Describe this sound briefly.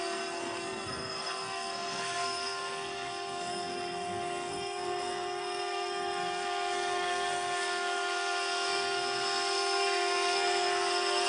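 500-size electric RC model helicopter, built on a T-Rex 500 with a four-blade main rotor and a brushless motor, flying circuits: a steady whine of motor and drive with rotor noise.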